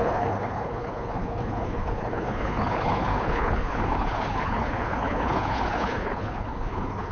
Beograd, Serbia - ambiance from the access road to freeway near belgrade
klaxon 00:01:48,00000000
grincements remorques travaux ? 00:01:56,00000000
instant calme 00:04:38,44379167
passage engin de chantier 00:06:20,00000000